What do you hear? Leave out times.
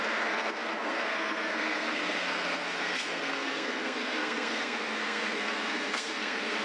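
Lamborghini LM002's 5.2-litre carbureted Countach V12 running under way, heard from inside the cabin as a steady mechanical din mixed with road and wind noise.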